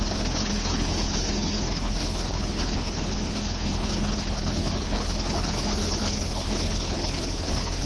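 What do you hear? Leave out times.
Multicrop thresher running steadily under load, threshing wet mustard crop: a loud, even machine din over a constant low hum.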